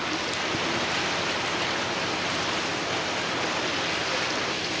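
Steady rushing of water and engine noise aboard a passenger boat under way on a lake.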